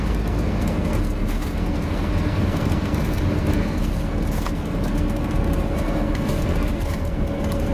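On board a Scania N250UD Enviro 400 MMC double-decker bus under way: steady engine and road rumble, with the constant hum of the air-conditioning unit over it, loud enough to mask most of the engine.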